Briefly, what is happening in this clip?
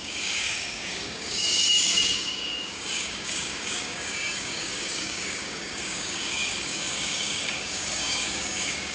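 TIG welding on a stainless steel pipe joint, heard as a steady hiss under shop noise.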